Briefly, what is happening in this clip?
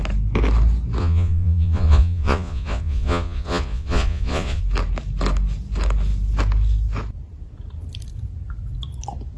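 Close-miked crunching and chewing of a chalk-and-clay mush.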